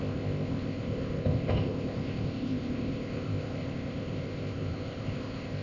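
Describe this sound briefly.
Caterpillar 320D hydraulic excavator's diesel engine running steadily, its pitch dipping and recovering as the hydraulics take load while it digs soil. A few sharp knocks come through.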